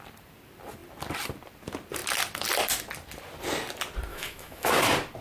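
Paper assembly instructions being handled, crinkling and rustling in irregular bursts, with the loudest rustle near the end.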